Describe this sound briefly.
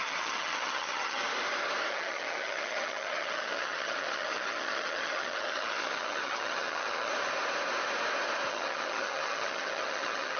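Handheld hair dryer running steadily at close range, blowing hot air onto wax crayons to melt them.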